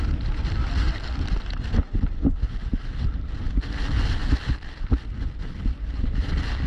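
Large waterfall plunging into a pool close by: a steady rush of falling water, with spray-laden wind buffeting the microphone in uneven low rumbles.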